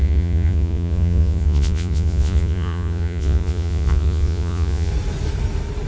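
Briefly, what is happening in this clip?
A car being driven slowly, heard from inside its cabin: a steady low engine and road rumble with a few brief clicks and knocks.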